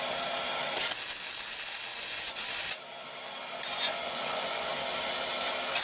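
MIG welding: the arc crackling and sizzling, stopping about two and a half seconds in. A steady hiss with a couple of clicks follows as the torch is put down.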